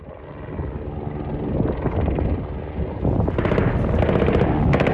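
Helicopter rotor and engine drone building, with two bursts of rapid automatic machine-gun fire from the door gun, each about a second long: the first a little past halfway, the second near the end.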